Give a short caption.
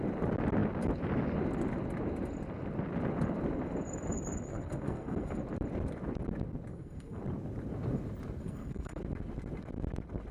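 Hardtail mountain bike descending a dirt and leaf-covered forest trail at speed: the tyres roll and scrub over the ground while the bike clatters with many quick knocks and rattles over the bumps.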